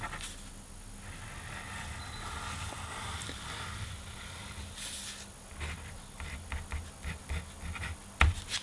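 White Gelly Roll gel pen drawing a wavy line on black paper: a faint, soft scratching of the tip. It then makes short stroke sounds as it writes a word, with a light knock near the end.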